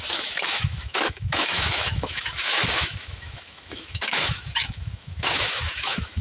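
Brush and banana undergrowth being slashed by hand: about half a dozen swishing, crushing cuts through vegetation, a second or so apart, with rustling in between.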